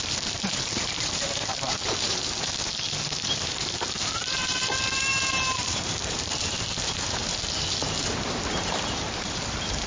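Lawn sprinkler spraying water over bare soil: a steady hiss with light ticks. A brief held tone sounds near the middle.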